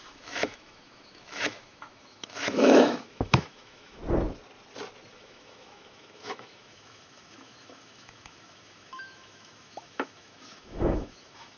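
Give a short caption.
Irregular knocks and clatters of kitchen work as food is prepared, with utensils and ingredients being handled.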